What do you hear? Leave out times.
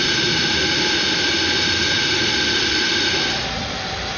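Coal-fired live steam locomotive being fired up: sharp metal clinks of fire tools at the open firebox.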